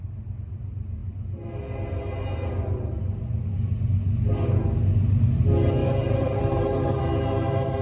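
Norfolk Southern diesel locomotive's air horn sounding a chord for a grade crossing: two blasts of about a second each, the second about three seconds after the first, then a long blast that is still sounding at the end. Underneath, the low rumble of the approaching locomotives grows steadily louder.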